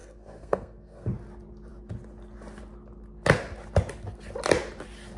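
Cardboard keyboard box being unsealed and opened by hand: a few light taps and scuffs, then from about three and a half seconds in a run of louder scrapes and rustles as the cardboard is slid and pulled open.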